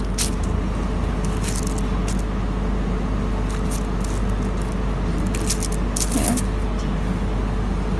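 A knife trimming soft potato dough on a wooden cutting board: a few scattered faint clicks and taps over a steady low hum.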